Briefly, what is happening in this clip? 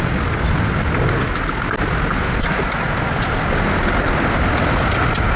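Steady low rumble and hiss of a car workshop, with scattered light clicks and taps.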